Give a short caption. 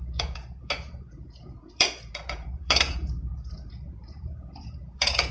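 Metal table knife scraping and clinking against a ceramic plate while mixing food, with about half a dozen sharp clinks spread through. A steady low hum runs underneath.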